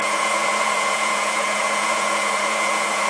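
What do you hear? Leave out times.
Hot-air heater blower of an LY 5200 mobile BGA rework station running steadily during an automatic reflow heating profile: a constant rush of air with a low hum and a faint high whine.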